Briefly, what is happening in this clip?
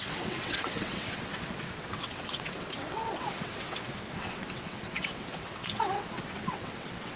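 A metal spoon clinking and scraping against a stainless steel bowl while noodles are mixed and eaten.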